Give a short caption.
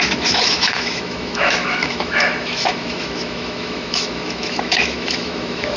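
Handling noise from a fountain pen and its plastic case: scattered sharp plastic clicks and brief scrapes, irregular, about half a dozen clear clicks, over a faint steady hum.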